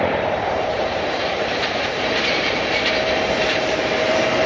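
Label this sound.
jet airliner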